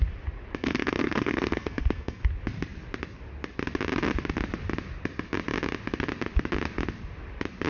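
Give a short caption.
Aerial fireworks display: a dense barrage of shell bursts and crackles that comes in surging waves.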